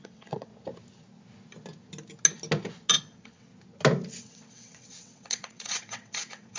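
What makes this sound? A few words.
spoon and glass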